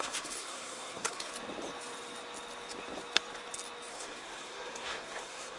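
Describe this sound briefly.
Aerosol spray-paint can hissing in long bursts with a few short breaks.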